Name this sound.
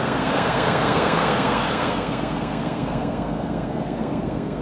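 wind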